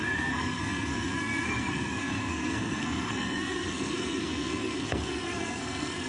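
Homemade turbojet engine running on a test stand just after ignition: a steady loud roar, with a whine that rises steadily in pitch as the engine spools up.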